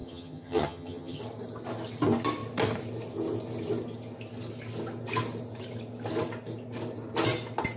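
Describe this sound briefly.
Dishes being washed by hand at a stainless steel sink: the tap runs steadily while plates and bowls clink and knock against each other and the sink.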